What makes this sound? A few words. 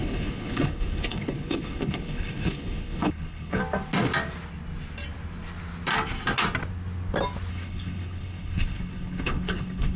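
handling noise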